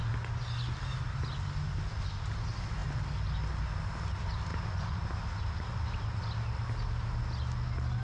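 Footsteps of a person walking on a concrete path, short irregular clicks every half second or so, over a steady low rumble with faint high chirps in the background.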